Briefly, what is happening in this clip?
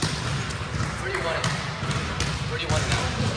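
Indoor volleyball rally in a large, echoing gym: sharp thuds of the ball being struck and hitting the hardwood floor, mixed with players' voices calling out.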